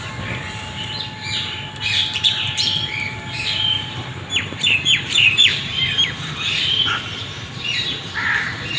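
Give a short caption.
Small birds chirping over and over in the background, with the close, wet chewing and clicking of a kitten eating raw chicken.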